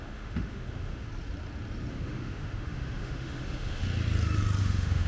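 Motor traffic: a steady engine rumble, with a vehicle passing close by and falling in pitch about three and a half seconds in.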